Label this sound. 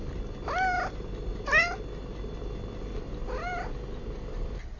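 cat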